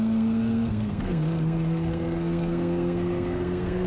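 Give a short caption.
Mazda RX-7's two-rotor rotary engine heard from inside the cabin, pulling through the gears.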